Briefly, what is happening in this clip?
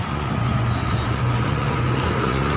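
Road traffic on a busy city street: vehicle engines running steadily as they pass, with a vehicle horn sounding.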